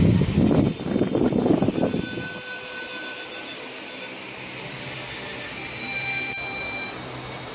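Air from a large fan buffeting the microphone in loud, irregular gusts for the first two seconds or so, then settling into a steady blowing hiss.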